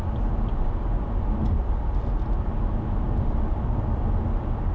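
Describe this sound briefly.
Cabin noise of a BMW 730d cruising at motorway speed: steady road and tyre roar under the low hum of its 3.0-litre straight-six diesel.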